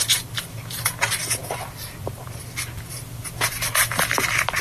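A sheet of thin colour paper being handled and folded: soft crinkling and rustling, busiest at the start and again in the last second or so, with a couple of sharper crackles near the end. A faint steady low hum lies underneath.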